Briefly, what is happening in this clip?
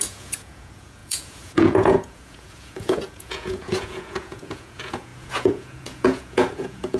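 Handling noise of a fabric stocking being worked and laid on a wooden tabletop.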